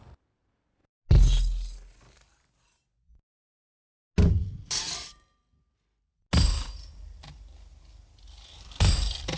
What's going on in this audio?
Sound effects > Human sounds and actions
messy stabber 1
Some supposedly great prompts confuse the program. • Audacity → View → Toolbars → Device Toolbar • select the Audio Host (Windows WASAPI) • choose the correct recording device (Loopback Option) For example, you might see: "Speakers (Realtek High Definition Audio) (loopback)" I increased the volume of each sample separately. I deleted the silent gaps. I increased the volume of the pre-attack and after-decay regions because important events happen there most of the times (not always). • phase difference: introduce 25 ms delay or lead to one channel
stab, homicide, stabber, flesh, massacre, penetration